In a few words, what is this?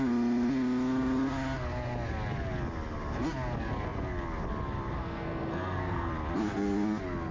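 motorcycle engine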